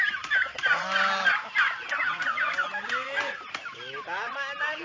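A mixed flock of turkeys and chickens calling over one another, many short calls overlapping without a break, as the birds crowd around at feeding time.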